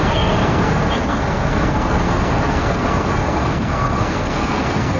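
Steady, loud rumble and rush of a moving ferry heard from its open deck: the ship's running noise mixed with wind on the microphone and the sweep of water, with no pauses.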